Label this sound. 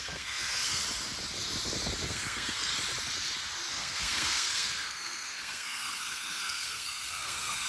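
steam locomotive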